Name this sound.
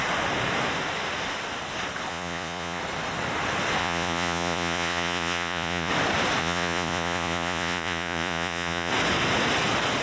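ocean waves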